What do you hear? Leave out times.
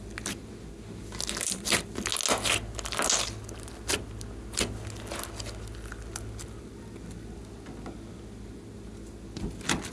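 Hands squeezing, folding and stretching a mass of glossy slime mixed with beads, giving irregular sharp pops and crackles as air trapped in the folds bursts out.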